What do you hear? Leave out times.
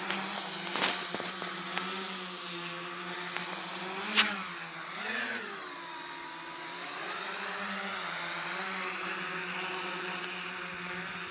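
Small electric multicopter's motors and propellers buzzing as it hovers, the pitch wavering up and down with constant throttle corrections.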